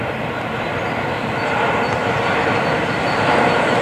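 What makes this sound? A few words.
steam train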